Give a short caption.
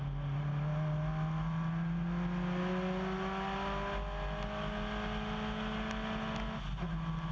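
Rally car engine at full throttle on a gravel stage.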